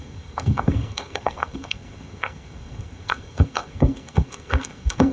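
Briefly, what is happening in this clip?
Sticky homemade slime being squeezed and stretched between the fingers, giving faint, irregular wet clicks and small pops as it sticks and pulls apart.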